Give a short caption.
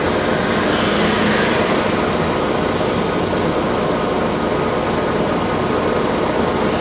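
Steady interior cabin noise of a MAN Lion's City G articulated city bus under way: an even engine and road hum with no sudden sounds.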